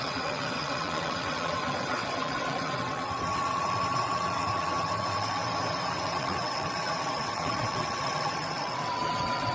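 Metal lathe running steadily while a boring bar cuts the bore of a CNG compressor's inner gas jacket: an even machine drone with a thin, steady high whine over it.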